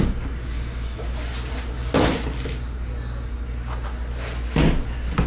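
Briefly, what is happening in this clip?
A cardboard shipping case being opened and its boxes handled: scattered knocks and thunks with a few short scraping rustles of cardboard, over a steady low hum.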